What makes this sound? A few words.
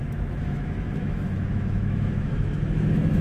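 4WD engine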